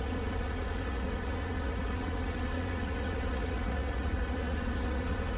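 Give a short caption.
Tractor engine running steadily under load as it powers a side-mounted hydraulic rotating brush, making a continuous hum of many even tones.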